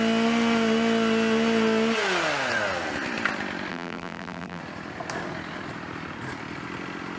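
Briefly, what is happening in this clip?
Chainsaw cutting hazel stems.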